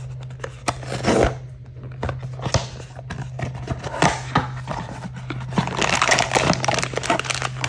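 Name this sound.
packaging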